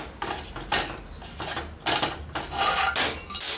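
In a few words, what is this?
hand tool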